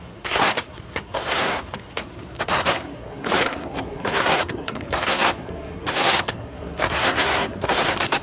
Walking on a blanket of snow and ice at Rosemary's Playground.
United States, 3 February